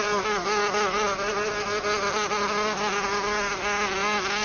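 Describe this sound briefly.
Houseflies buzzing.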